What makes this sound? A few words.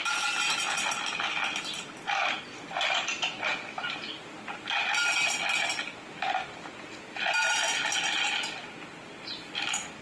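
food pouring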